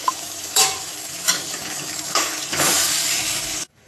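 Chicken and potato curry sizzling in a steel pan while a metal ladle stirs it, clinking sharply against the pan several times. The sound cuts off suddenly near the end.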